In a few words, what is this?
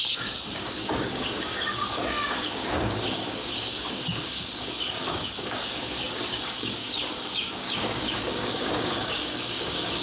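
chicks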